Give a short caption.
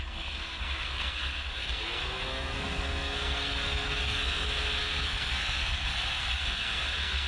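Two-stroke Gilera Runner scooter engine with a 172 cc Malossi big-bore kit, pulling hard: the revs jump up sharply a few times and hold at a steady high pitch in between as the scooter gathers speed. Heavy wind buffeting on the microphone underneath.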